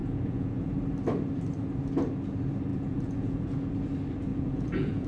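Steady low hum and room noise, broken by two brief clicks about a second and a half and one and a half seconds in, and a fainter one near the end.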